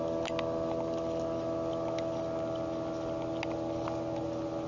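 Small boat engine running steadily, a hum of several even tones. Rain falls, and a few sharp clicks come through, the loudest about half a second in.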